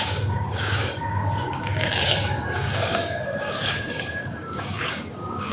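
Plastic comb drawn again and again through long hair, a short swishing rustle with each stroke, roughly one stroke every half second to a second, over a steady low hum.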